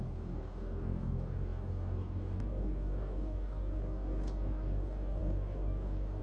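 Diesel engine of a compact track loader or mini excavator running steadily; its low note changes about two and a half seconds in, as the load or throttle shifts. A few faint clicks sound over it.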